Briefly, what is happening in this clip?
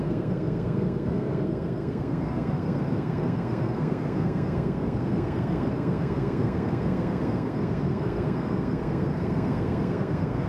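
Steady cabin noise of an Airbus A220 in cruise: the rush of air past the fuselage and the drone of its Pratt & Whitney PW1500G geared turbofan engines.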